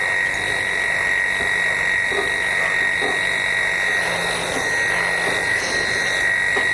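Wahl KM2 electric dog clipper with a snap-on comb running with a steady high-pitched buzz while trimming the bulky side coat of a Labradoodle.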